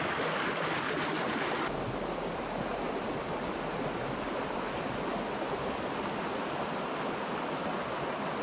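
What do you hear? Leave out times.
Small rocky mountain stream flowing over stones.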